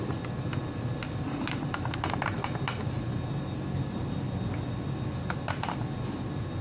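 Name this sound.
clicks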